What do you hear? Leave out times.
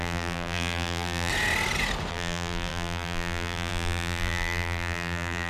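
Brushed electric motor of a Helion Dominus 10SC 1/10 RC truck whining as it drives, its pitch rising and falling with the throttle, over a steady low rumble.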